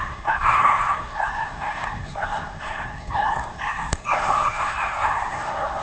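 Hunting dogs yelping while working a hare: a run of short, high yelps that rise and fall in pitch, several overlapping, with one sharp click about four seconds in.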